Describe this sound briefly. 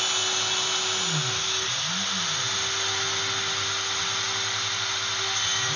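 A Dremel rotary tool on a DIY CNC machine spins at a steady high pitch as its bit routs a circular pocket in a wooden board.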